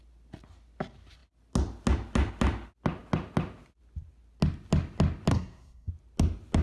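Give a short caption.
Hammer tapping small plastic pegs into holes in a particleboard furniture panel. First come a few light taps.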